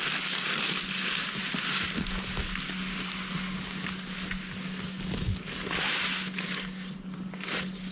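Nylon tent fabric rustling as it is handled, with a sharper, louder rustle about two-thirds of the way through.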